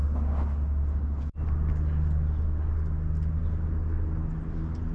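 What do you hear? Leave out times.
Steady low rumble of a motor vehicle engine running, with a few steady droning tones above it.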